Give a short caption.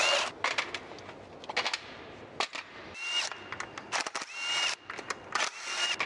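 Cordless power driver spinning bolts out of a BMW E46 330i's VANOS unit in several short bursts, each starting with a quick rising whine. Metal parts click and clink in the steel tray between bursts.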